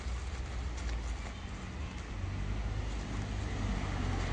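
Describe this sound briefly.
Steady rumble of road traffic.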